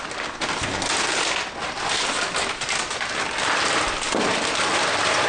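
Plastic bag crinkling and rustling as it is handled and opened to get at the hardware and instructions inside.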